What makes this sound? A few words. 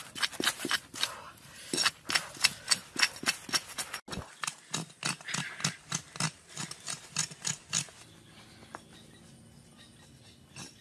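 knocking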